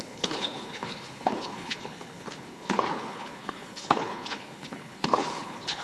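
Tennis ball struck back and forth in a rally on an indoor hard court: five sharp racket hits about a second apart over a faint arena background.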